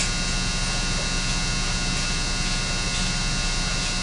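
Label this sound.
electrical hum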